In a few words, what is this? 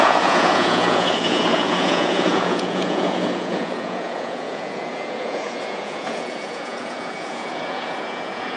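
helicopter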